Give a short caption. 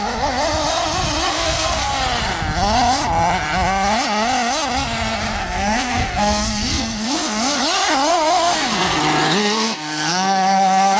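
Small two-stroke engine of a radio-controlled off-road buggy running at high pitch, its pitch repeatedly rising and falling as the throttle is opened and closed.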